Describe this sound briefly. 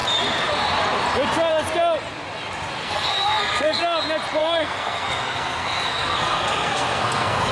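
Steady din of a volleyball tournament hall, with balls being hit and bounced on many courts.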